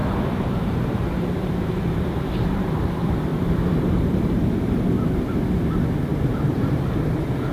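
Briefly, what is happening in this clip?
Steady low rumble of an Airbus A310-308's twin GE CF6-80C2 turbofan engines as the airliner flies its approach at a distance.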